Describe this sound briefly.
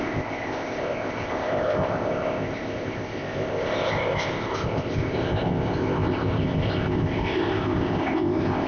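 Airbus A321 with two CFM56-5B3/P turbofan engines on approach, its jet noise growing steadily louder as the airliner nears.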